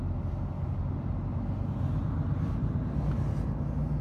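Heavy truck's diesel engine running steadily with a low hum.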